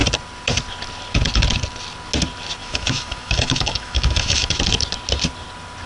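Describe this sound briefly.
Typing on a computer keyboard: irregular runs of key clicks broken by short pauses, with a few louder single keystrokes among them.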